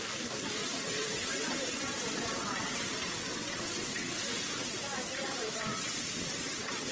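Skewered squid sizzling on a hot flat iron griddle while a metal spatula presses and scrapes them across the plate. A few sharp clicks of the spatula on the iron stand out from the steady sizzle.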